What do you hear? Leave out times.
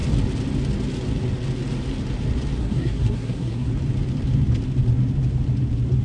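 Steady low rumble of a car's engine and tyres on wet road, heard from inside the cabin while driving in rain.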